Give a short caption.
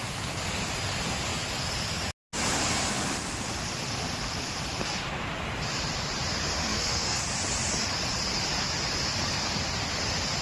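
Flood-swollen waterfall: a heavy, muddy torrent pouring over rocks, making a loud, steady rushing noise.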